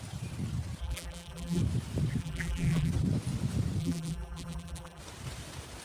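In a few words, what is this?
wind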